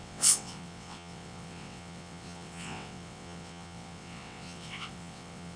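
Small clicks and mouth sounds as a pre-made metal grill is pressed onto the front teeth by hand: one sharp click about half a second in, then fainter clicks, including a quick double click near five seconds.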